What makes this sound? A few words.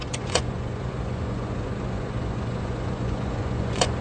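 wind noise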